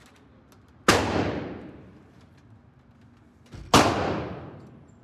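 Two loud gunshots about three seconds apart, each followed by a long echoing decay off the walls of an indoor shooting range. Faint clicks of cartridges being pressed into a pistol magazine come in between.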